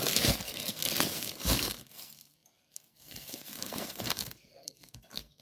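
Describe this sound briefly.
Plastic bags and food packaging crinkling as groceries are handled.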